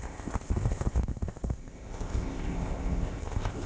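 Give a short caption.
Mountain bike descending a rocky dirt trail at speed: wind rushing over the microphone and tyre noise on the dirt.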